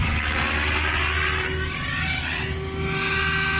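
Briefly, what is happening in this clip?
Radio-controlled model aircraft flying around with a steady electric motor drone, its sound swelling and fading over several passes.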